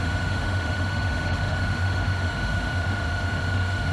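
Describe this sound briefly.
Messerschmitt Me 262's Junkers Jumo 004 axial-flow turbojet running up on the ground.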